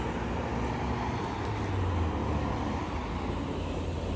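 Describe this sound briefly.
Street traffic.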